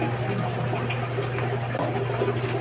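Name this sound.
stirring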